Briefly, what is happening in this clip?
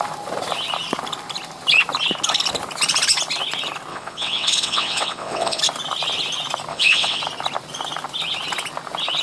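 A flock of budgerigars chirping and chattering continuously in many short, high calls. Wings flap and flutter now and then as birds jostle around a seed dish.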